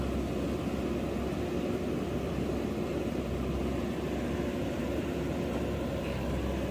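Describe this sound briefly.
Diesel engine of a JCB backhoe loader running steadily.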